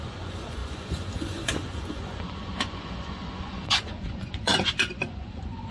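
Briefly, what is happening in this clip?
Dried herb sprigs crumbled by hand into the metal infuser of a glass teapot: a soft crackling rustle with small pieces pattering down. Later come a few sharp clinks of glass and metal.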